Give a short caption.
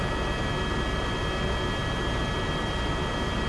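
Aircraft engine noise heard inside the cabin: a steady wide hiss with several high, even whining tones over it.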